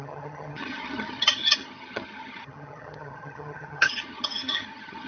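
Metal ladle clinking and scraping against cookware as braised chicken wings and chestnuts are spooned into a ceramic bowl, in two short bursts of clinks, over a steady low hum.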